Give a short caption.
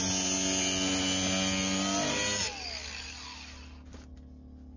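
Angle grinder with a thin cutoff wheel cutting stainless steel tubing.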